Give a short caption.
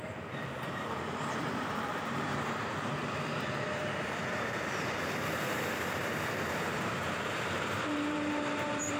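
Steady rumbling train noise.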